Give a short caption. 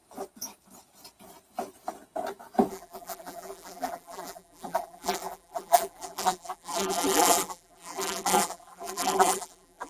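Hands fitting small parts onto a Mosquito Magnet's plastic housing.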